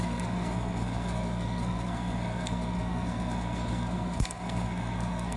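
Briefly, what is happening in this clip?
Small metallic ticks and clicks of tweezers working inside a Schlage A-series cylindrical lock knob, pressing the cylinder retainer pin and turning the tailpiece: a few faint scattered ticks.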